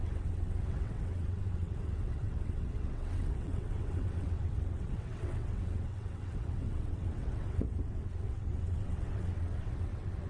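A fishing boat's engine drones steadily under way, over the rush of the churning wake and water.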